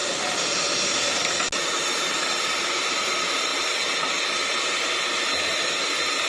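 Electric hand mixer running at a steady speed, its twin beaters whisking eggs and sugar until frothy. The sound dips for a moment about one and a half seconds in.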